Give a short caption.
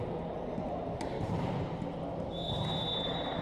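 Referee's whistle blown in a large, echoing sports hall.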